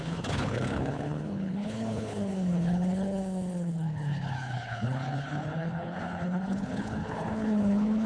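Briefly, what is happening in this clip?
Rally cars at full throttle on a tarmac sprint course, engines revving hard and dropping back again and again as they shift and brake for the corners, with tyre squeal.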